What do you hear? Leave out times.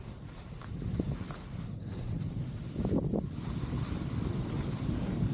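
Wind rushing over the camera microphone while skiing downhill, over the hiss and scrape of skis on slushy spring snow.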